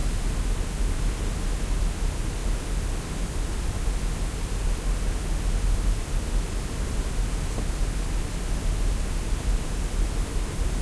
The sound of an empty room. Recorded with zoom h6n stereo
room, indoors, empty, room-noise, small-room, simple, silence